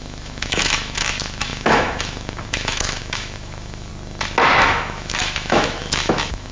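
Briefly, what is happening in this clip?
Knocks, clicks and thuds of a large painted frame and metal stand poles being handled and set down on a stage floor.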